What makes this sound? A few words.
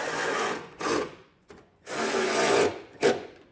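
cordless ratchet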